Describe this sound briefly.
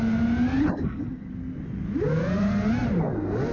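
5-inch FPV quadcopter's motors and propellers whining, the pitch rising and falling with the throttle. The sound drops away briefly several times where the throttle is cut.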